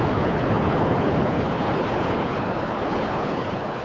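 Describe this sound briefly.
Gentle surf on a sandy beach: small waves breaking and washing up the shore.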